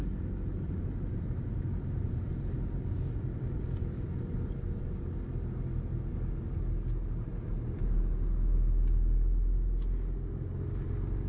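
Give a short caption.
Car engine and road noise heard from inside the cabin while driving.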